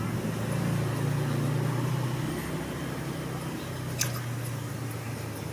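A low, steady engine hum, like a vehicle running nearby, with one sharp click about three and a half seconds in.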